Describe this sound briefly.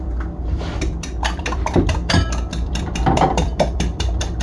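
A utensil clinking against kitchen dishes.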